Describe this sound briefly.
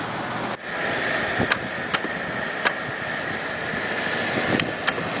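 Outdoor roadside noise of road traffic and vehicle engines, steady and even.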